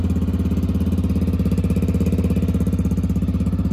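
Honda Dominator's single-cylinder engine idling steadily with an even pulse through an aftermarket Arrow exhaust, just started on the choke.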